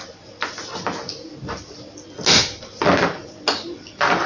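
Secateurs cutting dry twigs to length, with twigs handled on the tabletop: several sharp snaps and clicks, the loudest about halfway through.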